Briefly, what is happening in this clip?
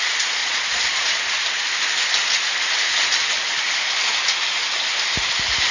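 Steady rain falling, an even hiss of drops with a few separate drip ticks standing out now and then.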